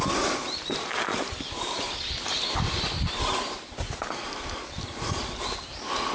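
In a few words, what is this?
footsteps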